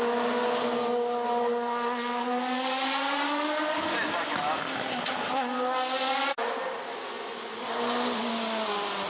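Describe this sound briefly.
Hill-climb race cars, one run after another, driving hard through tight bends: engine notes climb and drop again and again with the throttle and gear changes. Several runs are joined by abrupt cuts.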